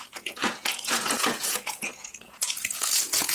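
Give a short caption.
Close-miked chewing of braised kimchi and Spam: wet crunching and smacking mouth sounds.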